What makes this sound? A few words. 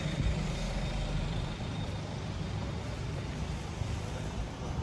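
traffic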